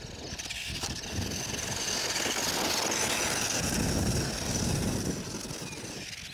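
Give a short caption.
Electric motor whine and tyre noise of a Traxxas 1/16 Summit RC truck with a brushed motor, driving on the dirt track.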